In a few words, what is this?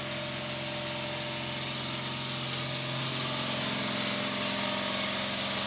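generator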